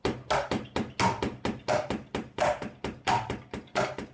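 Drumsticks striking the pads of a practice kit in a steady run of flams, about three strokes a second: each stroke is a quiet grace note landing a hair before the main hit, sometimes heard as a close double tap.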